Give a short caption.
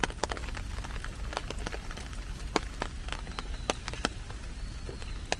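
Steady rain, with irregular sharp drops tapping on an umbrella overhead. A few faint high chirps come and go.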